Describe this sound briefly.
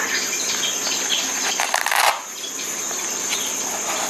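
Crickets chirring steadily at a high pitch.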